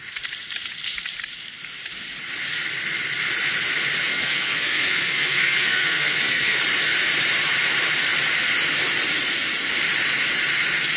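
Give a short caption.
Skis hissing and scraping over firm groomed snow during a fast descent, with wind rushing over the microphone.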